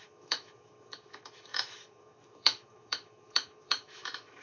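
Large kitchen knife cutting down through a cake's crust of chopped pistachios: a string of sharp crunches and clicks, about seven, the loudest about two and a half seconds in.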